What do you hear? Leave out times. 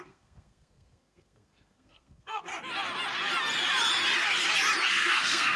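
A troop of baboons barking and screaming in alarm.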